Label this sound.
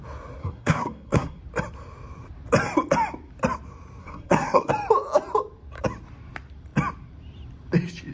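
coughing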